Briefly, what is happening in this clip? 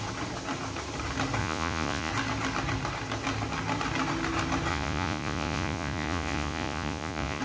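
Chopped tomatoes and spice masala frying hard in a pan over a high flame that flares up around it: a loud, steady sizzle and rush of fire with crackling, and a spoon stirring through the pan.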